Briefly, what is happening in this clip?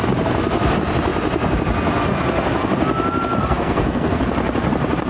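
Several helicopters flying overhead in formation.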